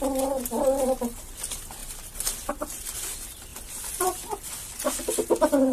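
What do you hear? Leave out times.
A flock of chickens clucking while they feed.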